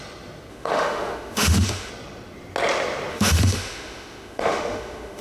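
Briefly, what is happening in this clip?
A rapid series of sharp cracks from shooting at a target.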